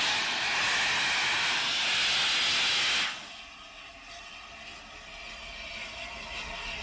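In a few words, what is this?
steam locomotive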